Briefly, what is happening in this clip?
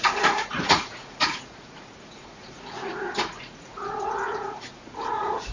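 A kitten crunching dry kibble.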